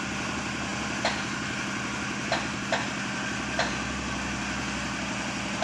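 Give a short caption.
Bi-fold hangar door's drive motor running steadily as the door lifts.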